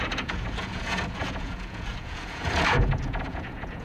A. Juozapavičiaus pr., Kaunas, Lithuania - Two flagpoles
Contact microphone recording of two flagpoles standing next to each other. Four microphones were attached to the cables that are holding the flags, that are highly transmissive of every tiny movement of the flag. Changing direction and strength of the wind results in a vast variety of micro movements, resulting in a jagged and ever-changing soundscape. Recorded using ZOOM H5.